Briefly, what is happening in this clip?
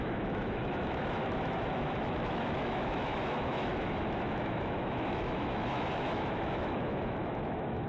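Monster truck engines running hard, loud and steady throughout, filling the recording nearly to its limit.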